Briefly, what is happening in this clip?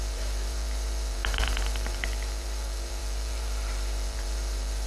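Steady low electrical mains hum from the microphone and sound system.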